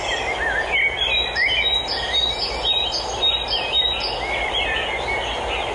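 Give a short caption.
Several wild birds chirping and calling over a steady outdoor background.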